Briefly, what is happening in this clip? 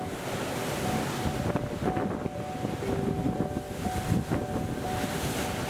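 Rough sea surging and churning, with wind rushing over it and a few faint held tones drifting in and out.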